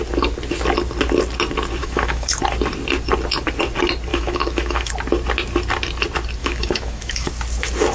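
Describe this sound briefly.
Close-miked eating of cookie-studded creme brulee ice cream: biting, wet chewing and crunching mouth sounds with many small clicks.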